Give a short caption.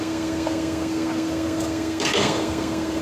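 CNC wire bending machine running: a steady motor hum with a held tone.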